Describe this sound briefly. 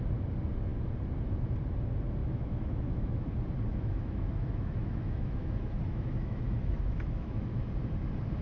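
Steady cabin rumble inside an Airbus A350-900 on descent: engine and airflow noise heard from a window seat.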